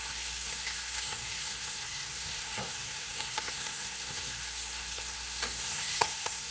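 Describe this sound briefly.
Chopped onions and sweet peppers sizzling steadily in hot olive oil and butter in a wok as they are stir-fried, with a few light clicks scattered through.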